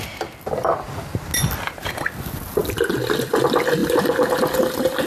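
A few clicks and knocks of glass being handled, then from about three seconds in water glugging rapidly as it is poured from a glass bottle into a glass jug.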